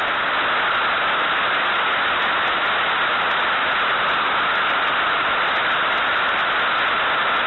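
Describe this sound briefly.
Loud, steady rush of airflow over a small camera mounted on the tail of an SZD-50 Puchacz glider in engineless gliding flight.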